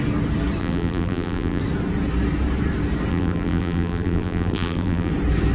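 Steady low mechanical rumble in the background, engine-like, with no speech over it.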